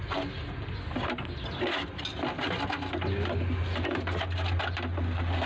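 Clicks and knocks of a rubber drive belt being worked off an engine's pulleys by hand. A steady low hum comes in about halfway through.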